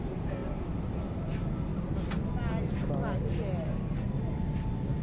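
Boeing 777-300ER cabin background: a steady low rumble, with passengers' voices chattering and a sharp click about two seconds in.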